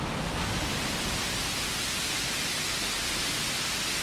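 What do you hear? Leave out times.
Fast-running whitewater of the Merced River, running high with snowmelt: a loud, steady rush.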